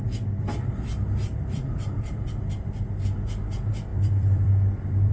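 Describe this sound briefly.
Safety razor scraping stubble through shave-soap lather.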